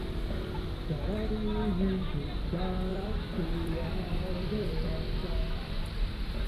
Sec., Zhongzheng Rd., Changhua City - Walking in the square
Walking in the square in front of the station, Traffic sound, fountain